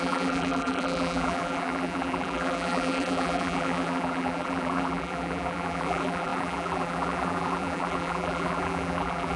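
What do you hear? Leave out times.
Diesel engine of a tracked railway excavator running steadily, with a steady tone that drops out and returns a few times.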